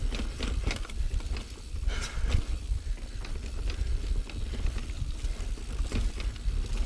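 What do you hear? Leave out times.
Mountain bike, a Niner Jet 9 RDO, ridden fast over dirt singletrack. Wind buffets the microphone with a steady low rumble, the tyres roll over the dirt, and the bike rattles and clicks over bumps.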